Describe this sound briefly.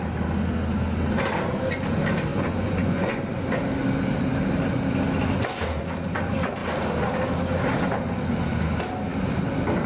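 Hyundai tracked excavator's diesel engine running steadily while its bucket breaks apart a wood-frame building: repeated cracking and splintering of timber and crashes of falling debris.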